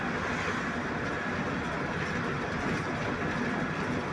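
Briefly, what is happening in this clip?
Steady engine and road noise heard from inside a moving vehicle's cab as it drives along.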